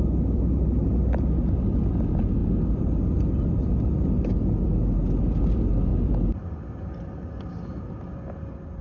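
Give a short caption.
Takeoff roll of an Airbus A320-family jet heard from inside the cabin: engines at takeoff power over a heavy rumble of the wheels on the runway.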